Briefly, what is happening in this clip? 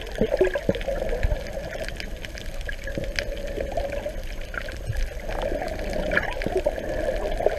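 Muffled underwater sound picked up by a GoPro in its waterproof housing: steady water sloshing and gurgling, with scattered small clicks throughout.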